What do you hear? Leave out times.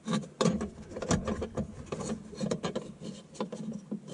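Fingers tapping, rubbing and clicking on the hard plastic of a Thetford cassette toilet's housing, right by the microphone, as the small float 'full' switch is prodded.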